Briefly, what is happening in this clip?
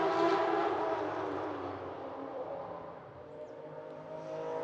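BMW 3.0 CSL Group 2 race cars' 3.2-litre straight-six engines at racing speed: the note rises through the gears and falls as the cars pass and brake, several times over.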